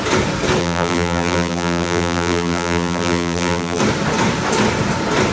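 ACL TPH3.1250 hydraulic CNC turret punch press punching sheet steel, a rapid regular series of sharp punch strokes at about three a second over the machine's running noise.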